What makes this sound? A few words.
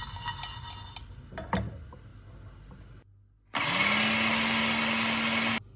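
spice grinder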